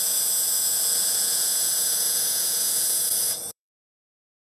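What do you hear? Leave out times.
Handheld laser welding gun firing along a steel tube seam.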